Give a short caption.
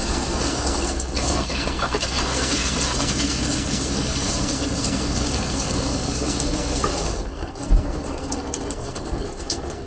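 A rainfall shower head running.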